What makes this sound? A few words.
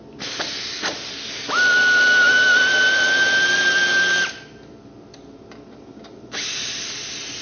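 power tool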